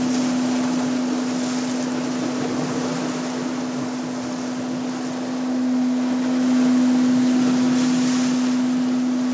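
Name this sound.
drone tone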